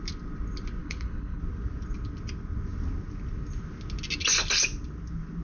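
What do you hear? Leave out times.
Aerosol cleaner sprayed through a thin straw into the passages of a Honda GCV160 carburetor, flushing the clogged main jet and emulsion tube. It comes as a string of short hissing squirts.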